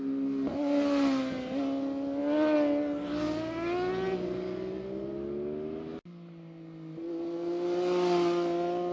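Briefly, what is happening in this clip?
Motorcycles ridden hard through canyon corners, their engines revving up and dropping back with throttle and gear changes as each one passes. The sound breaks off abruptly a few times between passes.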